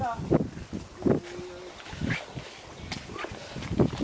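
Indistinct voices in short snatches, with wind rumbling on the microphone.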